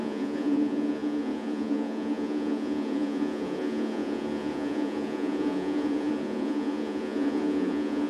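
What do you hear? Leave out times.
Boat's outboard motor running steadily at a constant speed, an even engine drone that holds the same pitch throughout.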